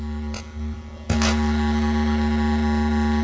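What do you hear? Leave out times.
Steady electrical mains hum from the recording chain, with no speech.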